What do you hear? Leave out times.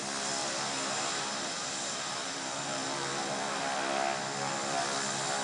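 Air Tractor agricultural spray plane's engine and propeller running steadily.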